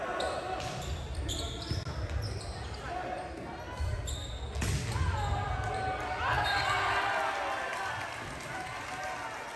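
Indoor volleyball rally: sneakers squeak on the gym floor and the ball is struck, with the loudest hit about four and a half seconds in. Right after it, players and spectators shout and cheer as the point ends, and the voices fade toward the end.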